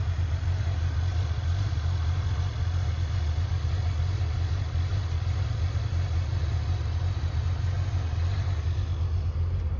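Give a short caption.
Fox-body Mustang's 5.0 (302) V8 with an aftermarket cam and full exhaust, idling steadily.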